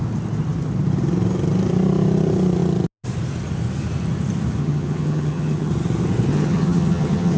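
Motorcycle engine running at road speed with traffic around it and wind noise over the microphone. The sound drops out completely for a moment about two and a half seconds in and again near the end.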